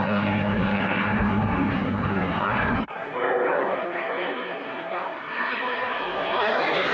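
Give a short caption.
P-51 Mustang's Merlin V-12 engine and propeller running through a pull-up.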